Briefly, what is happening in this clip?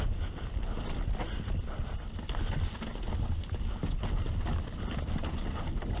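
Wind buffeting the helmet or chest camera's microphone as a mountain bike descends a dirt singletrack. Tyres roll on the dirt and the bike rattles, with frequent short knocks over roots and bumps.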